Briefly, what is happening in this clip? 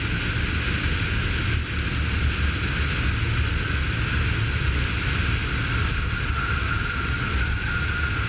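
Holden VY Commodore's 3.8-litre V6 engine pulling hard on a race track under heavy wind rumble.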